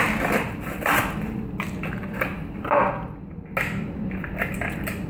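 A small plastic toy package being crinkled and torn open by hand: sharp plastic crackles, loudest three times, with softer crinkling between.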